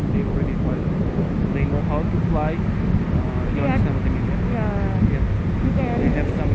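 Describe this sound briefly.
Wind rushing over the camera microphone during a tandem paraglider flight: a steady low rumble.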